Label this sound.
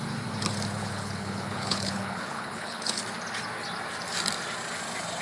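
fillet knife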